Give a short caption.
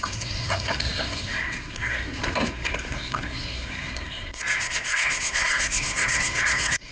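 A metal hand tool is being worked on copper refrigerant pipe at an air-conditioner rotary compressor. It starts with scattered clicks and knocks.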